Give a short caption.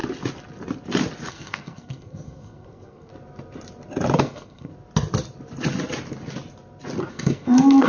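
Scattered rustles, crinkles and knocks as a taped cardboard parcel is handled and its packing tape picked at with the fingers.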